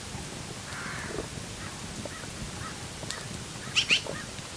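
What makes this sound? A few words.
bird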